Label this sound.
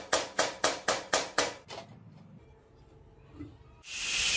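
belt grinder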